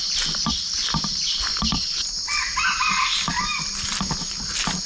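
A red junglefowl rooster crows once, a short call a little over two seconds in. It is heard over irregular crackling steps and a steady high drone.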